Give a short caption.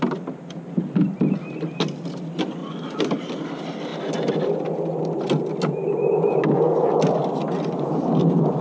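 Canoe being paddled into thick shoreline brush: irregular knocks of the paddle and gear against the hull.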